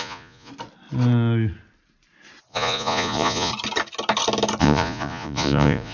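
Screwdriver scraping and prying at the rusted-through steel sill of a classic Mini: a dense, rapid rattling scrape that starts suddenly about three seconds in and carries on. A short laugh-like vocal sound comes about a second in.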